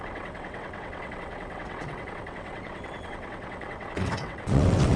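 Pickup truck engine starting: a short burst of cranking, then about four and a half seconds in the engine catches and runs loudly and steadily, over a faint steady background hiss.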